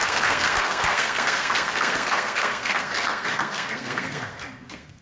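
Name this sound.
applause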